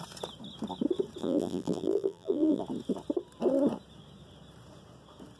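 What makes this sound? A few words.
pigeon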